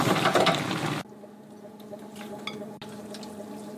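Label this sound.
boiling soup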